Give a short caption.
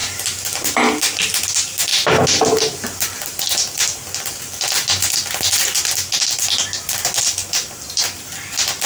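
Spice seeds crackling and sputtering in a little hot oil in a wok.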